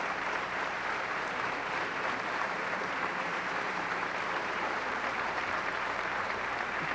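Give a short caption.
Audience applauding steadily, a sustained ovation for an award recipient.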